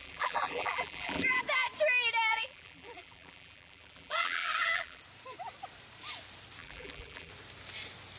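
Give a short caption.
A woman's high-pitched, wavering cries and laughter in several bursts, over a steady hiss of rain.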